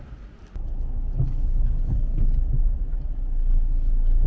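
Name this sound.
handling noise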